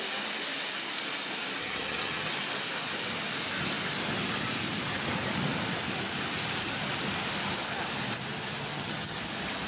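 Water jets of a large public fountain splashing into its basin: a steady, even hiss.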